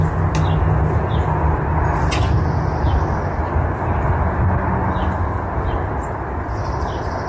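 Outdoor ambience: small birds chirping now and then, with two short buzzy trills, over a steady low rumble and hiss.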